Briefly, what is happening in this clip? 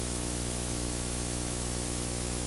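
Steady hiss with a low electrical hum and a ladder of its overtones: the noise of a blank stretch of recording with no programme sound.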